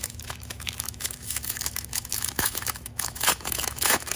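Foil trading-card pack wrapper crinkling and tearing as it is opened by hand: a run of irregular crackles, loudest near the end.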